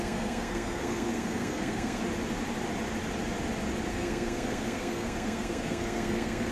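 Steady mechanical hum of a stationary, powered-up MTR Tung Chung Line A-Train: air conditioning and auxiliary equipment running, a few steady tones over an even whir.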